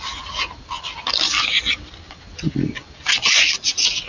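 Paper pages of a small hardbound booklet being turned by hand: two short bursts of rustling, about one and a half seconds in and again past three seconds.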